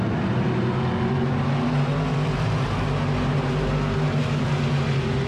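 A pack of IMCA stock cars' V8 engines running hard around a dirt oval, a loud, steady drone of several engines at once.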